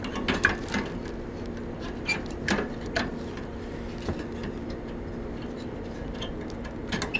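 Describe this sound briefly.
Light metallic clicks and taps as a new sheet-metal gas burner is handled and slotted into a rusty steel burner tray, with a steady low hum underneath.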